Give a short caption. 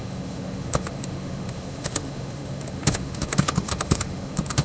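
Typing on a computer keyboard.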